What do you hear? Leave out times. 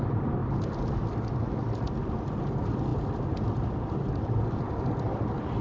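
Steady low road and tyre rumble heard from inside a small car driving on a wet motorway, with rain hitting the windscreen.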